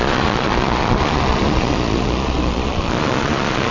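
Ocean surf breaking and foamy water washing up the beach in a steady rush, with wind rumbling on the microphone.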